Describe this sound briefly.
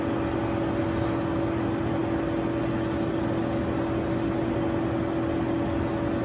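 Steady machine hum: an even fan-like whir with a constant two-note drone that does not change.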